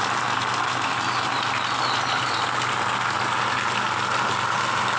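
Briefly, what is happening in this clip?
Steady, even splashing and churning of water at the surface of a pond crowded with young koi.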